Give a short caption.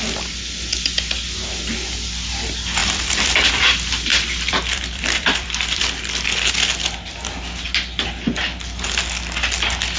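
A dog nosing and mouthing torn stuffed toys.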